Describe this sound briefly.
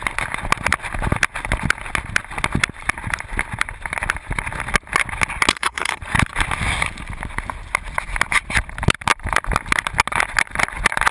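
A loosely mounted GoPro rattling and knocking on a moving whippet's back, with fast, irregular knocks.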